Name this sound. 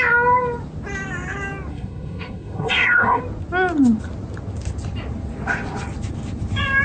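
cat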